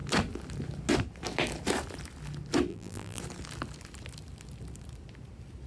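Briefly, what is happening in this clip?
Hands squeezing, stretching and poking a large lump of slime mixed with foam beads, making irregular sharp pops and wet crackles, with quieter stretches between handfuls.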